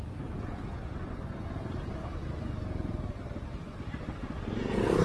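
Motorcycle running steadily at riding speed, heard from the rider's seat as a low, even rumble. About five seconds in a louder rush swells up and fades within a second.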